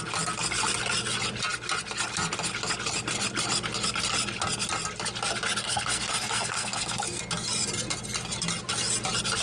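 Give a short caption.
Wire whisk beating milk and cream in a stainless steel saucepan to work in cinnamon, a rapid, continuous scratchy rattle of the wires against the pan.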